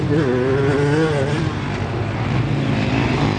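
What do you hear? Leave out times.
Dirt bike engine running as it is ridden toward the camera.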